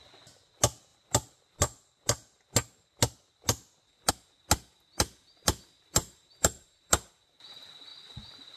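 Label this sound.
tool strikes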